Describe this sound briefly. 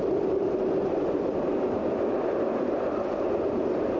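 Tram running along its rails, heard from inside the passenger saloon: a steady rumble of wheels and traction equipment with scattered light clicks.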